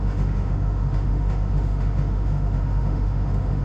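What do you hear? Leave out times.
Steady low mechanical hum and rumble with several constant tones, and a few faint clicks.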